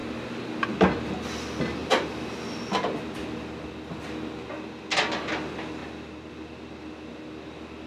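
Kitchen work: about five sharp knocks and clatters, the loudest about half a second in and about four and a half seconds in, over the steady hum of a ventilation fan.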